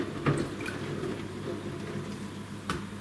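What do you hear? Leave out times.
Water dripping and splashing softly as eggs are washed by hand in a sink of water, with a few short, light clicks.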